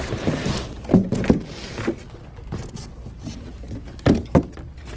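Large cardboard shipping box being turned and its side folded down flat: cardboard scraping and rustling for the first second or so, then several dull thumps, two of them close together near the end.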